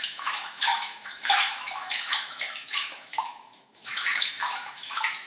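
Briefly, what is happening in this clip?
Water being splashed and swished about, in irregular splashy bursts broken by several brief pauses.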